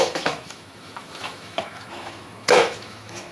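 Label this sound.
plastic bottle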